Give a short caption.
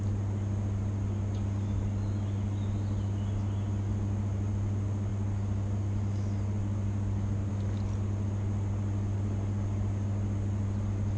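Steady low hum with a faint high whine above it.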